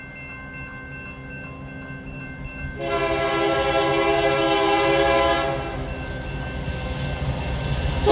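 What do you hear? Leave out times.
Grade-crossing warning bell ringing steadily.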